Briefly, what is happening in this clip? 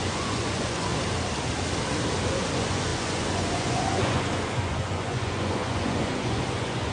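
Steady rush of splashing water: slide outlets pouring into a pool.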